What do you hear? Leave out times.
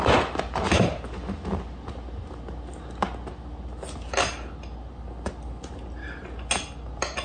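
Scattered small metallic clicks and clinks of gaming-chair parts and screws being handled during assembly.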